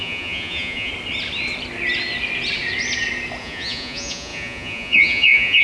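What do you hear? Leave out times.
A bird calling in short bursts of quick rising notes.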